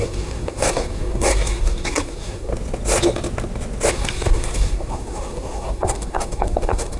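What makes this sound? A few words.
chalk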